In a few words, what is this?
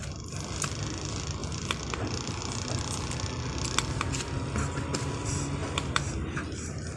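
mini fan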